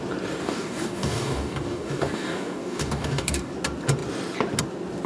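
Light, irregular clicks and scrapes of metal locking pliers gripping and working the nut on a sink's water supply-line fitting.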